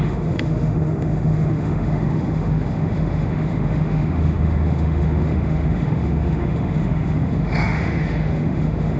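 A vehicle engine idling with a steady low hum and rumble, heard from inside the cab, with a faint even hiss behind it. A brief soft swish comes near the end.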